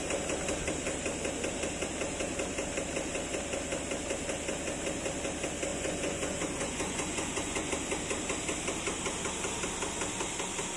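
A two-colour drinking straw extrusion line running: a steady machine hum with a fast, regular knocking several times a second as the line cuts and drops straws onto the conveyor. The low rumble drops away near the end.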